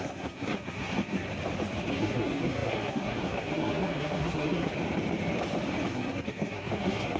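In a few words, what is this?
passenger train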